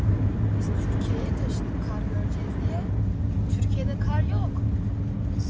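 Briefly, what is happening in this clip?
Car cabin noise while driving on a snow-covered motorway: a steady low rumble of engine and tyres on the snowy road.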